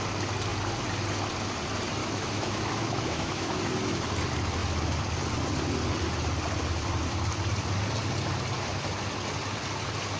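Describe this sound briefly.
Steady rush of moving, splashing water in a koi holding tank, with a low rumble underneath that swells and fades.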